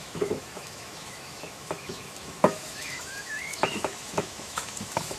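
Light taps and clicks of zucchini slices being set down one at a time on a metal wire grill basket, a few scattered taps several seconds apart.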